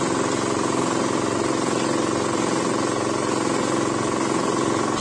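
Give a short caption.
An engine running steadily and loudly without letting up, with a fast, even rhythm.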